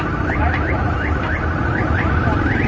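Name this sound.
spatula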